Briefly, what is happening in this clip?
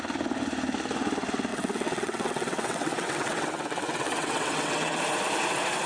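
T-70 (Black Hawk-type) firefighting helicopter flying close overhead, its rotor and turbine noise loud and steady.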